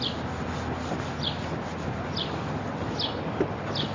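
Microfiber washcloth rubbing over a plastic headlight lens as it is wiped dry, with a short, high, falling bird chirp repeating about once a second.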